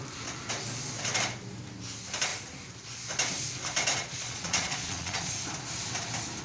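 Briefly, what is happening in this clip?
Gravity-feed steam iron giving short hisses of steam in quick, irregular succession while ironing.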